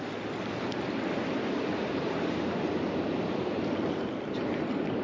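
Steady rushing of ocean surf breaking and washing up the beach, with a few faint clicks.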